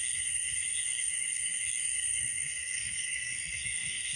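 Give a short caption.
Night-time chorus of crickets and other insects: a steady high-pitched trilling at several pitches, with faint low rustling underneath.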